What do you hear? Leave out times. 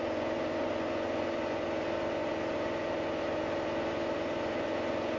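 Piper PA-28-180 Cherokee's 180 hp four-cylinder Lycoming engine and propeller droning steadily in flight, heard inside the cabin, at a constant power setting.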